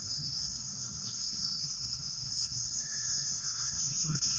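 Steady, high-pitched chirring of insects in the background, with a faint low rumble under it.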